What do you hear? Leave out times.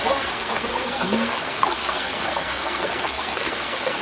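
Shallow water trickling and splashing steadily over the forest floor, a small stream running through leaf litter.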